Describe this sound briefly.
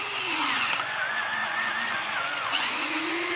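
Huina radio-controlled model excavator's electric gear motors whining as the arm and bucket dig into dry soil, the pitch sagging and recovering as each motion starts, takes up load and stops.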